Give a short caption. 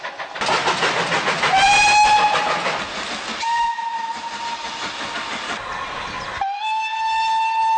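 Steam locomotive whistles from several different British steam engines, spliced one after another.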